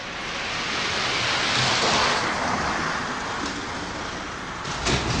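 Die-cast Hot Wheels cars rolling down a six-lane orange plastic track: a rushing, rumbling whir that swells about one and a half seconds in and then tapers, with a few sharp clacks near the end as the cars reach the finish.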